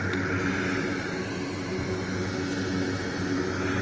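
Steady mechanical hum with an even hiss, like a fan running at constant speed.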